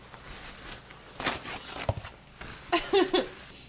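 Paper towel rustling and rubbing in short bursts as whipped cream is wiped off, with a brief voice about three seconds in.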